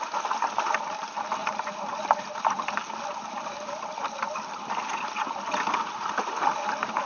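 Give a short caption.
Water rushing and splashing along the hull of a sailboat under sail, with a steady, uneven hiss and crackle of wash and wind.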